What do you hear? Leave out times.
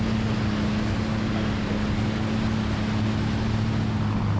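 A boat engine running steadily.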